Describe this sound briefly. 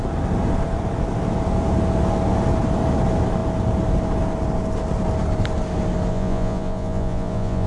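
2006 Ducati Monster 620's air-cooled L-twin engine running at a steady highway cruise, with wind rushing over the rider's microphone. A steady high note runs through it.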